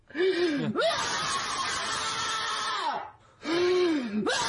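A woman's voice crying out in drawn-out, strained wails: a short one, a long one of about two seconds, then another short one, each rising and falling in pitch.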